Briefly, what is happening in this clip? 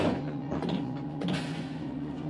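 City bus's diesel engine idling at a stop.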